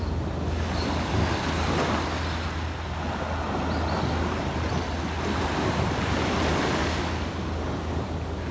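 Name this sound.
ocean waves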